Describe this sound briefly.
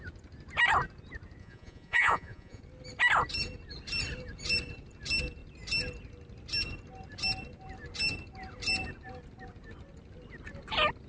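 Grey francolin calling.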